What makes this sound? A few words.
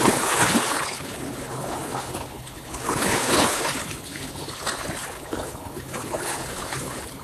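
waves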